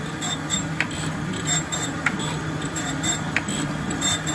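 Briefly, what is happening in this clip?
Jones & Shipman Model 1400 surface grinder running, its wheel grinding steel discs under flood coolant as the table reciprocates: a steady machine hum under coolant splashing and a grinding hiss that comes and goes as the parts pass under the wheel.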